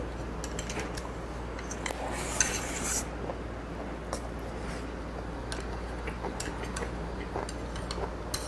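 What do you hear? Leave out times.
Light, scattered clicks of metal chopsticks against small ceramic side-dish bowls and plates while eating at a table.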